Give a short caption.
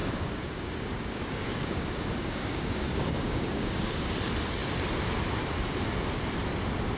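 Heavy ocean surf breaking and washing over a rocky shore: a continuous rushing wash that swells and ebbs.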